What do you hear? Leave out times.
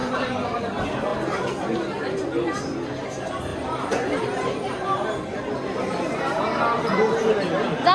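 Indistinct chatter of many people talking at once.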